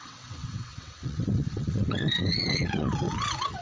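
A child's voice right at the phone's microphone: rough, low vocal noises starting about a second in, with a high, wavering squeal over them in the second half.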